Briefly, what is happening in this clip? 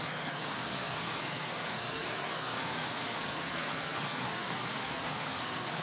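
Steady rush of a small artificial waterfall pouring into a pool: an even hiss of falling water that does not change.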